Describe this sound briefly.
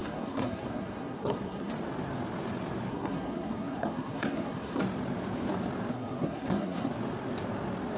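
Hard plastic clicks and knocks as a hand mixer's motor and gear assembly is handled and seated into its plastic housing: about seven sharp taps at irregular spacing. A steady low hum runs underneath.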